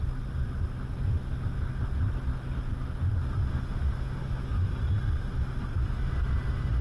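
Wind buffeting the microphone of a camera carried aloft under a parasail: a steady rushing hiss over a gusty, uneven low rumble.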